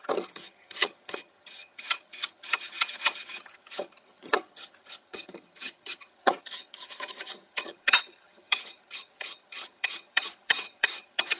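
Stiff brush scrubbing a cast-iron pie iron on a wooden table, brisk rasping back-and-forth strokes about four a second, cleaning out food left from cooking.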